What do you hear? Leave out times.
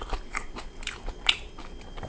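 A person chewing and crunching kimchi and boiled pork close to the microphone: dense, rapid wet mouth clicks and crunches, with a few louder, longer noisy sounds in between.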